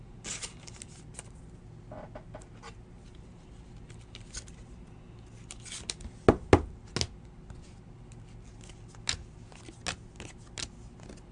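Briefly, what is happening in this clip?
Trading cards being handled and flipped one by one, making irregular light snaps and clicks of card stock sliding off card stock.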